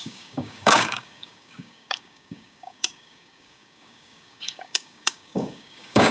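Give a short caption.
Hands handling turbocharger parts and tools on a workbench: scattered light clicks and knocks.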